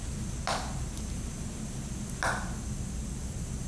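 Two sharp clicks, a little under two seconds apart, the second slightly louder, over a faint low hum.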